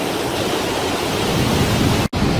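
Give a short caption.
Waterfall rushing steadily, with low gusts of wind on the microphone now and then.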